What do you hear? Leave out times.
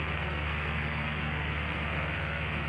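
Cessna 152's four-cylinder Lycoming engine and propeller running steadily, heard inside the cabin with a hiss of air noise.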